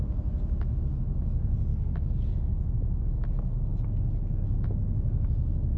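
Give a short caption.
Steady low rumble of open-air noise with faint, scattered small clicks.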